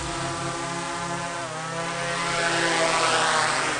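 DJI Mavic 3 quadcopter's propellers whining close by as it flies in low and comes down to land, a steady buzz of several tones over a hiss. The pitch dips slightly about two seconds in, and the sound grows louder toward the end.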